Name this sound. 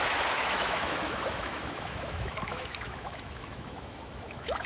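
stream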